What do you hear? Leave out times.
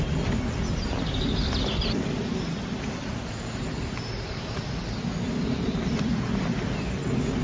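Heavy canvas rustling and shifting in soft swells as it is handled and smoothed out over moss.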